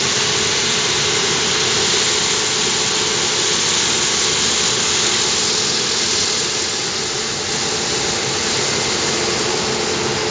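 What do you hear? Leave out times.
Claas combine harvester running as it cuts grain: a steady heavy engine and machinery noise.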